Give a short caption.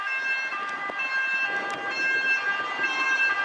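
Two-tone (hi-lo) sirens of fire engines passing at speed, the high and low notes alternating quickly and steadily.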